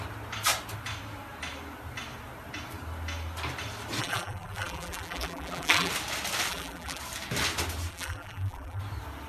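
Steady low hum of a spray booth's ventilation, broken by several short rustles and scrapes of handling; the loudest, near the end, is newspaper masking sheets being handled against the car's tailgate.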